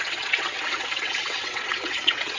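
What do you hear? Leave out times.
Water from a small garden waterfall falling and splashing steadily onto stone, a constant hiss of running water.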